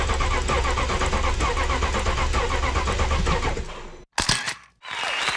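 Starter motor cranking a BMW 745Li's 4.4-litre V8 without it firing, an even rhythmic churn for about four and a half seconds that cuts off suddenly. This is the cranking of a wet compression test, with about 20 ml of oil added to the cylinder under test.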